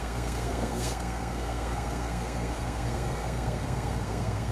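Steady low hum of background machinery, with a brief faint click about a second in.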